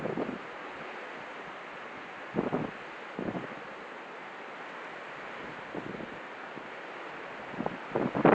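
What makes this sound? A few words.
wind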